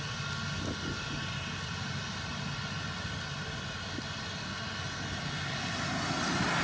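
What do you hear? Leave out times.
Claas Lexion 770 TT combine harvester running steadily under load while threshing rapeseed, a continuous engine and machinery drone.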